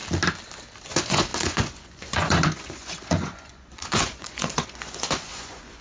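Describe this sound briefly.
Parcel wrapping being undone by hand: packaging crinkling and tearing in irregular bursts, with several sharper crackles.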